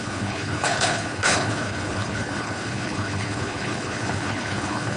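Pot of sinigang soup boiling hard on the stove, a steady bubbling hiss over a low hum. About a second in come three sharp clinks, the last the loudest.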